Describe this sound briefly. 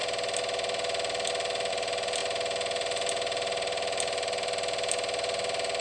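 Steady mechanical hum with faint, evenly spaced ticks, unchanging throughout; no voices.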